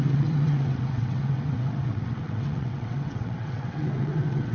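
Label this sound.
vehicle engine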